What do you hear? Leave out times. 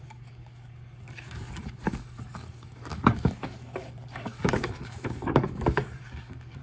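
Paper album inserts being handled and unfolded.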